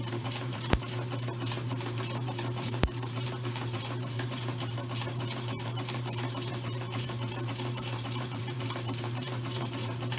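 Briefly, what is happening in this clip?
Electric sewing machine running steadily as it stitches a length of fabric, a continuous even hum.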